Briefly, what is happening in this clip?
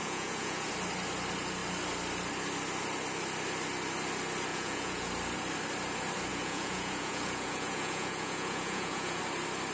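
Petrol-engined chipper shredder running steadily at full speed while leafy tea branches are fed into its hopper and chopped.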